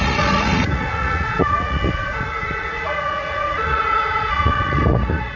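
Fire engines' two-tone German emergency siren (Martinshorn), switching back and forth between a high and a low pitch, over road traffic noise. The recording cuts abruptly about half a second in.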